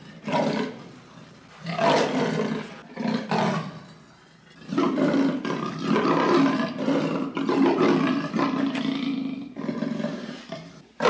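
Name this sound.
leopard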